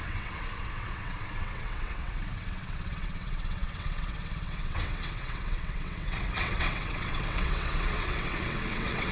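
SYM Fighter 150 scooter's single-cylinder four-stroke engine running steadily under way, heard from on the bike, with a low, unbroken rumble. A few brief knocks about halfway through.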